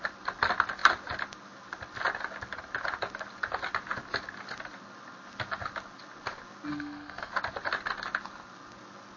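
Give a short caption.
Computer keyboard typing in runs of quick keystrokes, with a couple of short pauses, over a steady background hiss.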